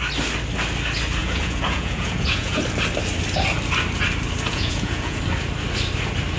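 American bully puppies whimpering and yipping in many short, scattered high squeaks as they jostle together.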